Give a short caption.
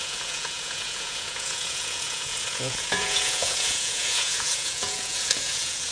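Lamb pieces sizzling in oil as they brown in a pot with onion, garlic and whole spices, stirred with a wooden spoon, with a few light knocks of the spoon.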